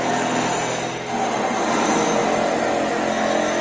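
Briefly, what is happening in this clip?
A steady mechanical drone, engine- or machinery-like, with a low hum under a hiss. It cuts in suddenly a moment in.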